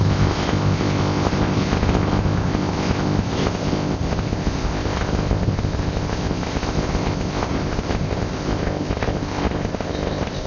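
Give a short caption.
Model hexacopter's six electric motors and propellers running in flight, a steady whirring drone heard from the camera mounted on the craft.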